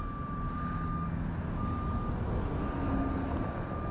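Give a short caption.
Heavy diesel truck engine running steadily at a worksite.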